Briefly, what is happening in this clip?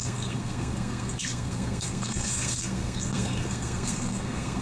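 Eating rice and curry by hand from steel plates.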